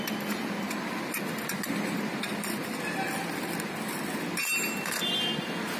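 Metal clutch parts clinking as plates are seated in a Carraro transmission clutch drum: a few light clicks, then a louder clink with a brief ring about four and a half seconds in.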